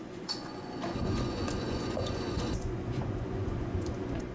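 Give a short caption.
Silicone spatula stirring melting chocolate and butter in a glass bowl over a water bath, with clinks and scrapes against the glass.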